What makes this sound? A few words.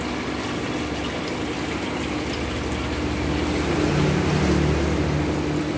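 water pump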